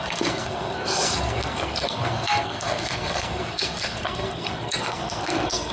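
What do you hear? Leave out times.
Chopsticks clicking and scraping against bowls while eating, in many short, irregular taps.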